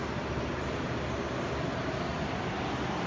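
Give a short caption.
Several go-karts running laps on a track: a steady drone of kart motors, with faint whines rising and falling as karts pass.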